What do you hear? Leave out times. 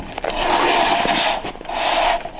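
A large thin wooden ceiling panel sliding and scraping across sawhorses in several strokes as it is laid out.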